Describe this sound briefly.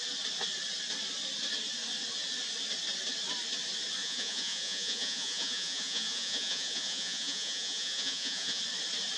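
Cicada chorus: a steady, shrill high-pitched drone that holds at an even level throughout.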